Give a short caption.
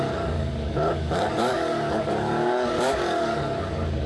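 Nissan S20 twin-cam, 24-valve straight-six on triple carburettors. First heard at the exhaust of a road-going Hakosuka Skyline GT-R, idling and being revved, its pitch rising and falling.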